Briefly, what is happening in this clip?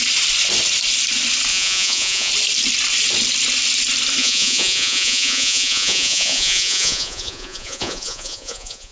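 Kitchen tap water running over jasmine rice in a mesh strainer and splashing into a stainless steel sink as the grains are rubbed by hand to rinse them.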